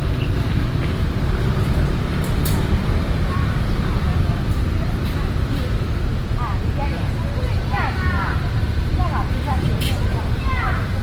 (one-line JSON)
{"title": "Sec., Heping E. Rd., Da'an Dist. - Sitting in the street", "date": "2015-06-28 18:05:00", "description": "Sitting in the street, Next to the park, Children in the park, Traffic Sound, Hot weather, Bird calls", "latitude": "25.02", "longitude": "121.54", "altitude": "20", "timezone": "Asia/Taipei"}